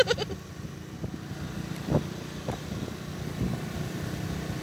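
Steady low engine drone and rumble of a vehicle moving along a narrow paved lane, heard from on board. A short voice-like call sounds at the very start.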